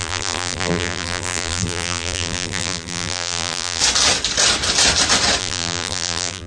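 Small plastic bag crinkling as it is handled and opened, in short irregular bursts, the loudest about three seconds in.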